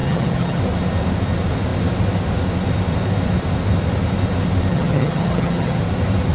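Steady low rumble and hiss of an Airbus A320 cockpit in flight, reproduced by a full flight simulator's sound system: simulated engine and airflow noise during an approach.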